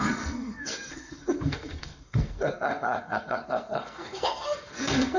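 A person laughing hard, a run of quick rhythmic 'ha-ha-ha' laughs starting about two and a half seconds in. Near the end a short knock is followed by a steady held note.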